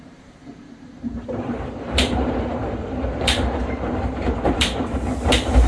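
LG F4WV512S0E front-loading washing machine with a direct-drive motor starting its wash cycle. About a second in, a steady low running sound begins as the drum turns, with a knock every second or so as the load of sheets drops.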